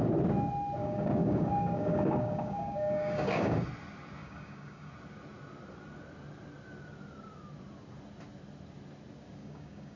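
Two-tone door chime of an E231-series train repeating as the doors close, ending in a loud thud of the doors shutting about three and a half seconds in. After that comes the low steady rumble of the train.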